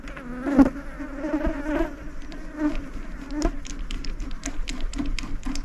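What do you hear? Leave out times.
A fly buzzing close by with a wavering pitch.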